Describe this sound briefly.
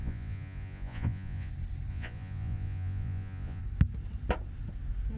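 Burger patties sizzling on a flat-top griddle.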